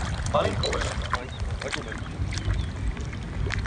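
Steady low wind rumble on the microphone over open water, with faint voices about half a second in and a brief sharp high squeak near the end.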